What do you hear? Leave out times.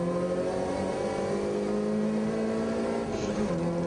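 Toyota AE86 Corolla's four-cylinder engine, heard from inside the cabin, pulling under load with revs climbing steadily.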